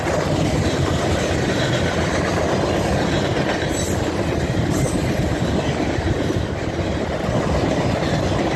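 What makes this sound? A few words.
freight train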